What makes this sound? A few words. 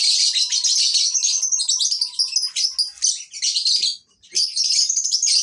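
lovebird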